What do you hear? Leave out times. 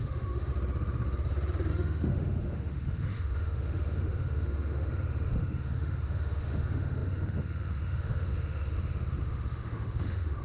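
Honda CB500 motorcycle's parallel-twin engine running under way, heard from the saddle, its note rising and falling as the bike accelerates and slows in traffic.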